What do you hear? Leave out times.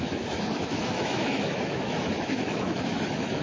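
Indian Railways express passenger coaches passing at speed close by: a steady, loud rumble of wheels on the rails with the rush of air from the passing train.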